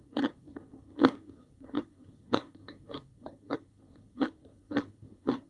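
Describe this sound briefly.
Close-up crunching and chewing of hard chunks of edible chalk.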